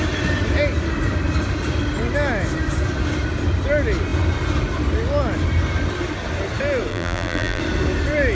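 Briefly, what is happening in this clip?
Norfolk Southern double-stack intermodal freight train rolling steadily past: a constant low rumble of steel wheels on rail.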